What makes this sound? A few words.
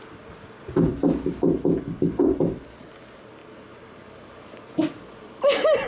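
knocking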